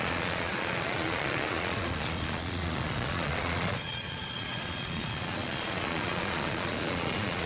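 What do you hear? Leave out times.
A Class 66 diesel-electric locomotive (EMD two-stroke V12) hauling a freight train past at low speed, with the wagon wheels squealing in high, ringing tones.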